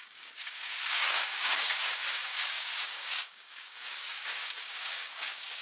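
Thin plastic trash bag crinkling and rustling as it is pulled over a bundle of clothes on hangers, loudest in the first half and dropping off sharply about halfway through before going on more softly.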